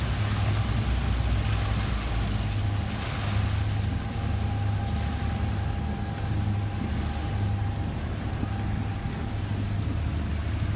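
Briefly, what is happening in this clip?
Motorboat under way: the engine running steadily, with water rushing along the hull and wind buffeting the microphone.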